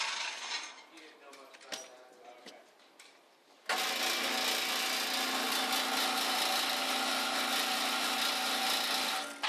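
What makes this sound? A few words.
pistol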